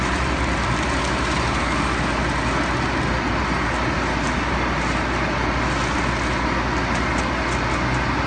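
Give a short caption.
Steady whirring of a shrink-wrap machine's heat tunnel blower.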